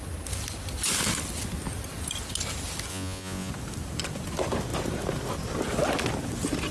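Handling noises: short rustles and crackles of hands moving dry leaves, plant material and ingredients, the loudest a sharp rustle about half a second in, then softer scattered rustling and small clicks.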